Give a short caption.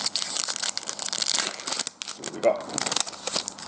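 A trading card pack's wrapper being torn open and crinkled by hand, in several bursts of crackling, as the cards are pulled out.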